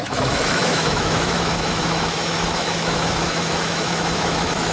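Cummins ISX15 inline-six diesel engine running just after start-up: a loud, steady engine noise with a constant low hum coming in under a second in. The cooling system is pressurizing, which the mechanic puts down to either the air compressor or a head gasket leak.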